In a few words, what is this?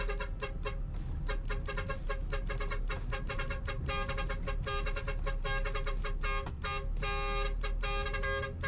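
truck horn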